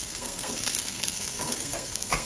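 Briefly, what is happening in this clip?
Thick A5 Kobe beef loin steak searing on a steel teppanyaki griddle: a steady sizzling hiss of spitting fat.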